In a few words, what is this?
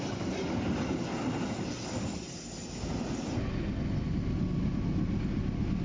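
freight train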